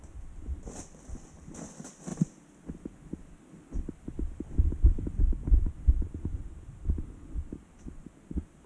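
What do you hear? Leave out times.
Footsteps and body-worn camera movement while walking down a dirt trail.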